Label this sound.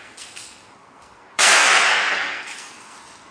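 air rifle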